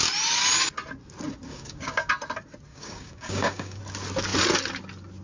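Air-powered wrench spinning out a 17 mm bell-housing bolt for about a second, its whine rising in pitch, then metallic clinks and knocks of the bolt and tools being handled.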